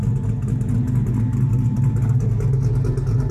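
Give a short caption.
LS-swapped 1979 Pontiac Trans Am's 6.0-litre LY6 V8 idling steadily, heard through its exhaust from behind the car.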